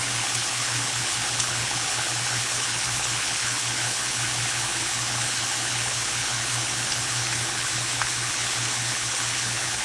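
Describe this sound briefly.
Chunks of potato frying in oil in a skillet, sizzling steadily with small pops.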